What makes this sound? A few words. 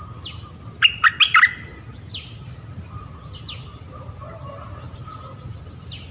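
bulbul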